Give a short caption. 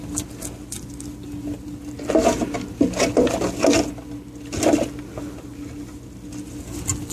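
Irregular light scratching, rustling and clicks from small movements over the bark-chip substrate of a frilled dragon's enclosure. They come in short clusters, with a faint steady low hum underneath.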